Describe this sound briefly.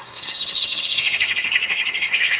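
White-rumped shama (murai batu) singing.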